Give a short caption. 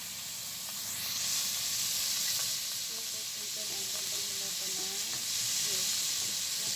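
Beef chunks sizzling in a nonstick pot with ginger and onion, stirred with a spatula, with a steady hiss and scattered knocks and scrapes of the spatula against the pot.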